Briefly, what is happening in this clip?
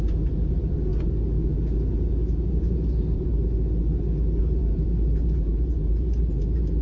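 Steady, loud low rumble of airliner cabin noise, the jet engines and airflow heard from a window seat of an Airbus A320-family jet in flight. A few faint clicks sound above it.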